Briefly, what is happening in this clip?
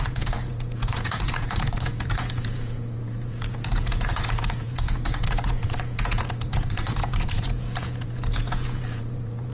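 Fingers typing on a backlit computer keyboard.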